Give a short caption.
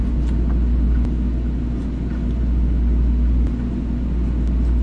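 Kitchen knife clicking against a plastic cutting board as vegetables are sliced, in runs of sharp taps, over a steady low machine hum.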